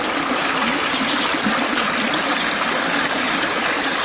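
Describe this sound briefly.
A shallow stream running steadily over rocks, with a few faint, scattered small clicks.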